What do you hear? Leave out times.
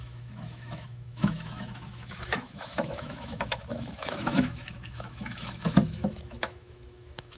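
Savannah monitor shaking and thrashing a mouse in its jaws on loose bark substrate: irregular thumps and scratchy scrapes, over a steady low hum.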